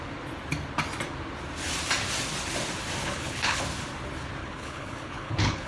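Kitchen handling noises: a few light clicks and clatters, a brief noisy rustle, and a louder knock about five and a half seconds in.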